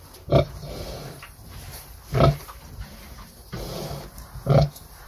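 Kolbroek sow grunting while her piglets suckle: three short, low grunts about two seconds apart, the steady grunting a nursing sow makes.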